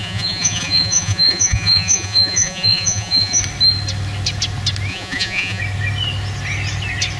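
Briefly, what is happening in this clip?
Songbird chirping.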